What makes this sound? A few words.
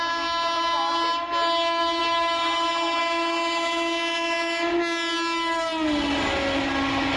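train horn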